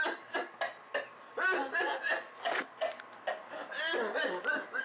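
A man's voice in short, broken outbursts, several a second with rising and falling pitch, reacting to being hit.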